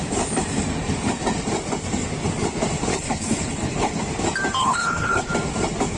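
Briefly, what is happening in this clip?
ICF passenger coaches of an express train running past at speed, their wheels clattering rhythmically over the rail joints.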